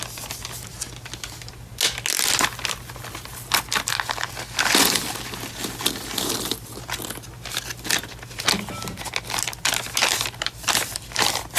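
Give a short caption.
A Ziploc plastic bag crinkling and rustling as it is handled.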